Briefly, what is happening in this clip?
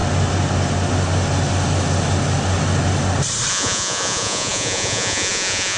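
Truck-mounted air-pressure borewell drilling rig running loud, its engine and compressor making a steady drone with a strong low hum.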